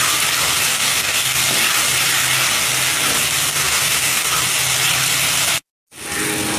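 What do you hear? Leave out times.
Onion and spice masala sizzling steadily in hot oil in a pan as it is stirred and sautéed down with a wooden spatula.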